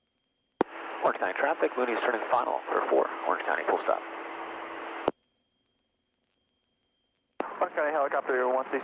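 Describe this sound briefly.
Two voice transmissions over an aircraft's VHF radio, heard through the headset audio feed. Each starts and cuts off abruptly, the first ending with a click. Between them the feed is nearly silent apart from a faint steady high tone.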